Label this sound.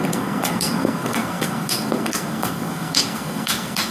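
clicks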